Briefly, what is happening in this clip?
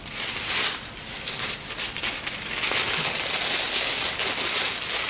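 Thin plastic food bag crinkling as it is opened and handled, in irregular bursts.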